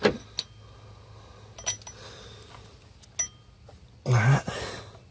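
A few light metallic clicks and taps as hands work a mounting bolt and the pulley at the power steering pump in a car engine bay. A brief low voice sound follows near the end.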